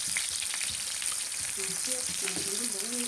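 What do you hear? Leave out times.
Sliced onion rings sizzling steadily in hot oil in a stainless steel frying pan, stirred and turned with a silicone spoon.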